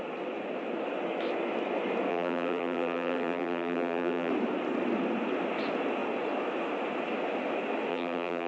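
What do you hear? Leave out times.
Steady, loud rushing background noise picked up by the outdoor nest camera's microphone.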